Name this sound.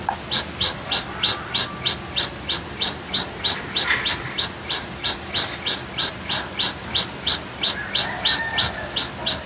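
chirping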